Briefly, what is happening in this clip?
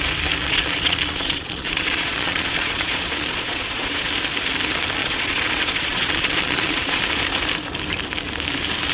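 Dog scooter's tyres rolling over a dirt trail, a steady gritty hiss that eases off briefly a few times, with low rumbling from wind on the microphone.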